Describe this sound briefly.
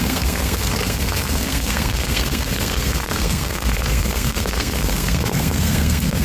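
Steady rain falling, with many separate drops ticking sharply over an even hiss and a low rumble underneath.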